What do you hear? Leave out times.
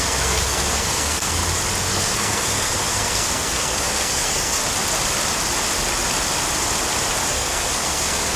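Steady outdoor rushing noise, even and unbroken.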